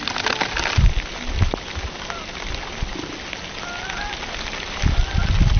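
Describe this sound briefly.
Chickens scratching and pecking among dry leaves and dirt: a faint, dense crackling rustle, with a few soft short chirps later and a couple of low thumps.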